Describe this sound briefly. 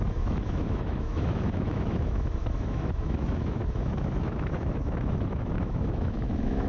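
Dirt bike engine running while riding a gravel road, with wind buffeting the helmet microphone.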